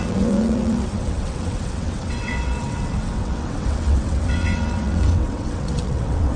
Windy day in Beaulieu Gardens - midday bells
Windy day at the Beaulieu Estate in the New Forest, UK. You can hear leaves on the ground moving around, wind in the trees and plants and the clock tower ringing 12 bells for midday.
Rode SVMX into Tascam DR-22WL
gale, gusts, wind, beaulieu, lunchtime, midday, forest, bells, new, trees, clock, weather, windy, uk